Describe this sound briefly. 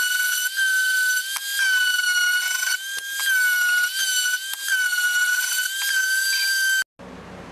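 Table-mounted router running with a steady high whine while rough barn wood is fed past the bit, the pitch sagging briefly again and again as the bit bites into the wood.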